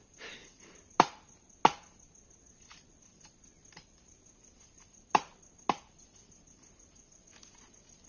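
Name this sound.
wood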